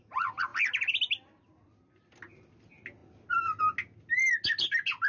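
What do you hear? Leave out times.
Female white-rumped shama calling: a few short calls, one rising.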